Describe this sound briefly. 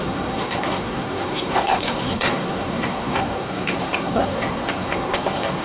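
Irregular light clicks and taps from working the mower's ignition switch and cable connections.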